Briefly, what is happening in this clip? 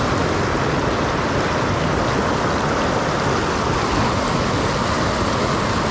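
Fast mountain stream rushing over boulders, a steady loud rush of whitewater.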